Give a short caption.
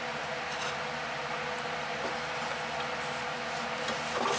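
Steady room tone: an even hiss with a faint constant hum, broken only by a few very faint clicks.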